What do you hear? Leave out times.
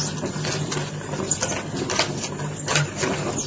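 Rapid, irregular clicking and rattling as a pug paws and claws at a toilet paper roll, spinning it on its metal wall holder, over a steady low hum.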